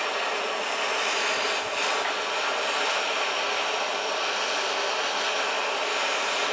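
Hose-fed gas torch burning with a steady hiss, its flame heating the small end of a Ford 300 inline-six connecting rod to expand the eye for a press-fit piston pin.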